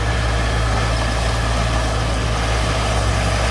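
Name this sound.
bulldozer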